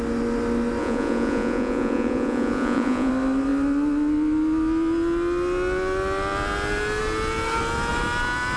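Kawasaki inline-four sport motorcycle engine under steady acceleration, its pitch rising evenly for about nine seconds, then dipping abruptly near the end, over a low rumble of road and wind noise.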